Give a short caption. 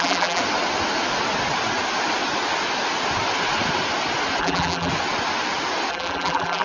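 Surf breaking and washing onto a sandy beach.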